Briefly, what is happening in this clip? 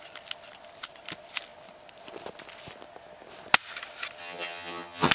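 Small axe chopping a round of firewood on a chopping block: a series of irregular sharp knocks of the blade biting into the wood.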